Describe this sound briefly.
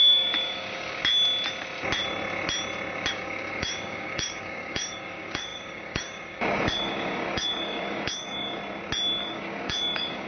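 Hand hammer striking red-hot steel from an old file on an anvil in a steady rhythm, each blow leaving a bright metallic ring. A loud rushing noise comes just before the hammering starts.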